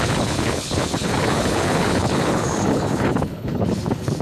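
Wind rushing over the microphone on the outside of a moving GE diesel-electric locomotive, mixed with the locomotive's running noise; it eases briefly about three and a half seconds in.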